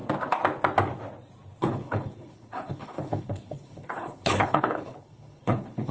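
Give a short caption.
Table football match in play: hard plastic players striking the ball and rods knocking against the table, an irregular run of sharp clacks and knocks with several loud bangs.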